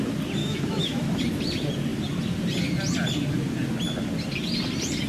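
Small birds chirping in a string of short, high calls over a steady low background murmur.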